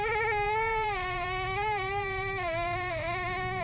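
One long, high wailing cry held for about four seconds, its pitch wavering slightly, dipping briefly near the end and then falling away as it stops.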